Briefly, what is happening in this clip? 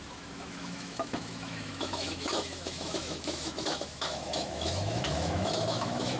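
Metal ladle scraping and clanking against a wok while noodles sizzle as they are stir-fried.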